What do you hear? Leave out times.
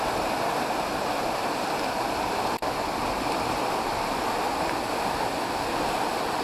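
Waterfall pouring down a rock face into a plunge pool: a steady, even rush of falling water.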